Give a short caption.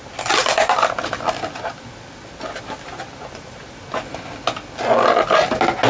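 A freshly 3D-printed part being flexed and peeled off an Ender printer's flexible build sheet.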